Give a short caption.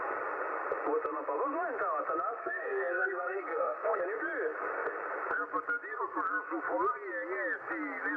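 Voices of CB operators received in lower sideband on a Yaesu FT-450 transceiver, heard through its speaker as narrow, telephone-like radio speech over a steady band hiss.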